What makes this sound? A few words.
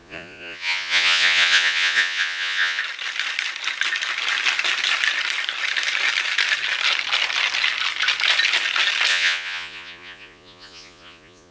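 cocktail shaker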